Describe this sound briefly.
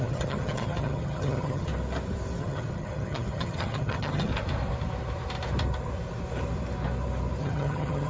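JCB 3DX backhoe loader's diesel engine running steadily under hydraulic load as the backhoe digs and swings, with scattered sharp metallic clanks and knocks from the bucket and boom.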